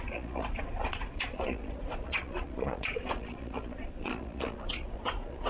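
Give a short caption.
A person chewing food close to the microphone.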